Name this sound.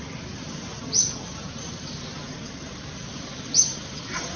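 bird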